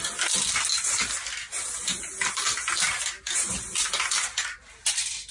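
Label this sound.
spray paint can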